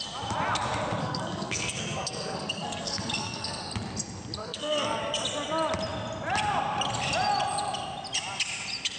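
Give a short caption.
Live court sound of a basketball scrimmage in a large, echoing hall: a basketball dribbling on a hardwood floor, sneakers squeaking in quick bursts, and players calling out.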